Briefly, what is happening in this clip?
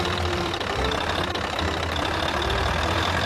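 Truck engine sound running steadily, laid over a loaded toy dump truck driving through sand.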